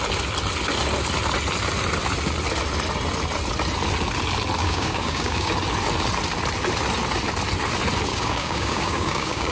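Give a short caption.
Steady low engine rumble, like idling motors, under an even hiss, with a few scattered light clicks.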